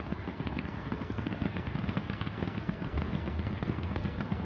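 Fireworks display: a dense, continuous run of small cracks and pops as rows of low-fired shells burst into small stars.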